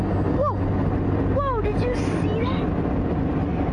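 A steady low engine drone under a constant rushing noise, with two brief vocal exclamations from a person about half a second and one and a half seconds in.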